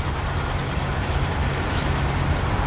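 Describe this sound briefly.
L class diesel-electric locomotive running light engine.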